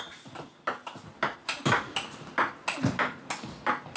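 Table tennis rally: the ball clicking sharply off the bats and the table in quick alternation, several hits a second.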